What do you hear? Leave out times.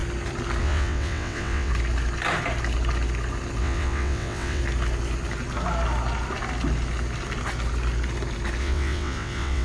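A burning iPhone 6 crackling and hissing inside a microwave oven, over a steady hum.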